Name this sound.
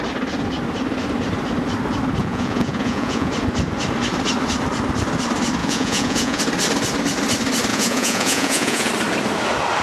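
steam train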